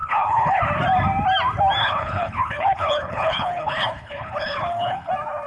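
A large pack of young hounds baying together in a continuous chorus of many overlapping yelps and bawls, easing slightly near the end. It is the sound of the pack running a rabbit's track.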